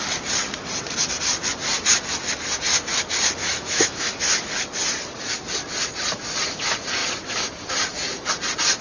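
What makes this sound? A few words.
wood scraping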